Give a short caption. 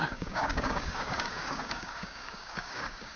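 Mountain bike riding down a dirt singletrack: knobby tyres rolling and skidding over dirt, leaf litter and roots.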